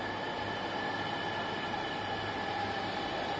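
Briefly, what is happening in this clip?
E2-series Shinkansen train running through an underground station platform without stopping: a loud rushing rumble with a steady whine.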